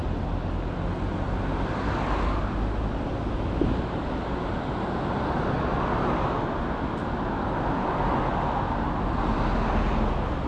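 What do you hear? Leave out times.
Street traffic.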